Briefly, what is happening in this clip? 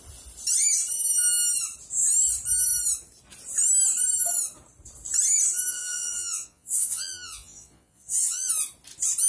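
Dog whining excitedly.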